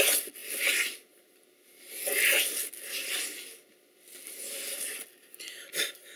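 Wooden grooving plane cutting a groove along a board: about five rasping push strokes, the first three strongest and the later ones fainter. A few light knocks near the end.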